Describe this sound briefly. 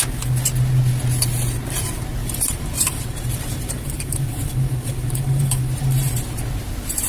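Comb scraping in short strokes across a coated drawing surface.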